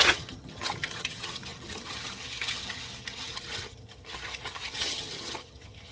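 Packaging crinkling and rustling as it is handled, in several short bursts with the longest near the end.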